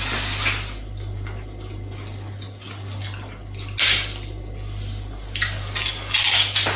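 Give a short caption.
Prawn crackers being snapped and crunched while eaten, close to the microphone.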